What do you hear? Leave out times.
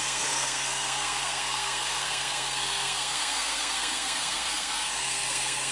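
Longer Ray 5 diode laser engraver running a cutting pass.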